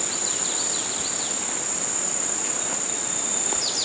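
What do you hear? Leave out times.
Insects, crickets by the sound, keep up a steady high-pitched trill.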